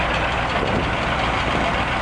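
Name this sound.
truck engine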